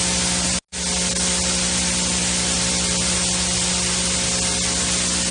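VHS tape playback noise: steady hiss over a low electrical hum, cutting out completely for a split second about half a second in.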